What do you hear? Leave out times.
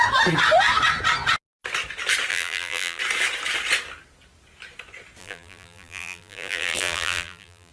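People laughing and giggling while a knife cuts into a cake, with clinks like cutlery on a plate.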